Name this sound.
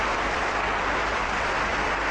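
audience applause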